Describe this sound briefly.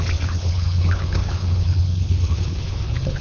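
Kayak paddle dipping and dripping in calm water.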